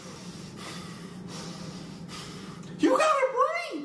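A man's long breathy exhale, then about three seconds in a wordless voiced exclamation that slides up and down in pitch, a stunned reaction to a singer's long held note.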